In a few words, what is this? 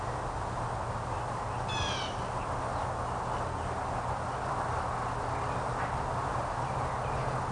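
bird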